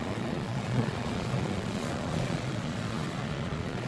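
Off-road 4x4's engine running at fairly steady revs under load in thick mud, with a rushing noise of tyres churning through mud and water.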